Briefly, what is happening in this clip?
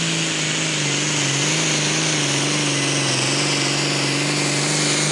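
Modified John Deere 6030 pulling tractor's diesel engine at full throttle, hauling the weight-transfer sled.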